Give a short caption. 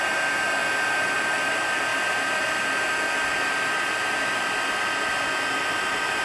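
Embossing heat tool blowing steadily with a constant whine, melting shimmery embossing powder on a stamped card.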